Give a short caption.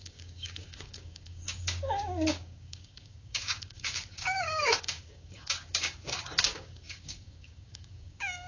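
Female Eclectus parrot giving about four drawn-out calls that slide down in pitch while laying an egg, with scattered light clicks and rustles between them.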